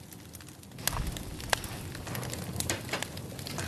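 Wood fire crackling with scattered sharp pops. It gets louder about a second in, with a low rumble under the pops.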